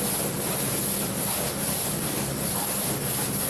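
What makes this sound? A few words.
paint roller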